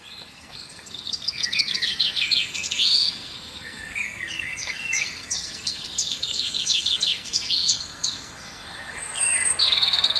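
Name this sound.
birds and stream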